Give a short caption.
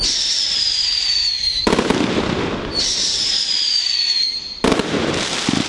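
Brothers Pyrotechnics Godfather Display Kit firework cake firing.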